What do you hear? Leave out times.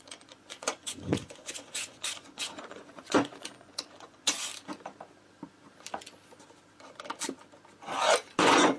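Hand tools working bolts into a Motobécane AV89 moped engine case: a quick, irregular run of small metallic clicks and scrapes as a socket wrench turns the bolts down.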